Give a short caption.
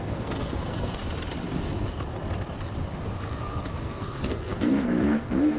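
Yamaha YZ250 two-stroke motocross engine under way.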